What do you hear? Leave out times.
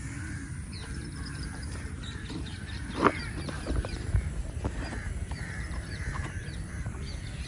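Crows cawing repeatedly over a low rumble, with a few sharp clicks.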